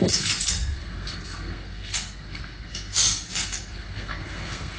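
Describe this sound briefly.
Metal clips and rings of a dog harness and lead clinking and jangling as it is handled and fitted on a dog.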